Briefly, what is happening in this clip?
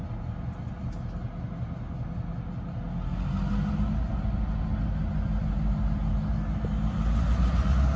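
Diesel locomotives running with a steady low rumble.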